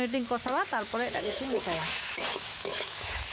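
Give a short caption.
Chicken frying in spiced masala in a pan, sizzling as it is stirred, with a few sharp clicks from the spatula on the pan mid-way.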